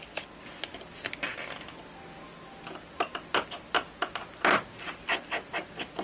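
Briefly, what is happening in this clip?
Light clicks and taps of small repair tools on the inside of an opened Samsung Galaxy S20 Ultra, as its top screws come out and a pry tool lifts the NFC and wireless-charging sheet.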